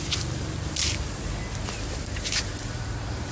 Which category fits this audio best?
Sound effects > Natural elements and explosions